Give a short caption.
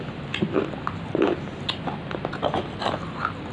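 Biting and chewing of thin baked clay chips: a series of sharp, brittle crunches.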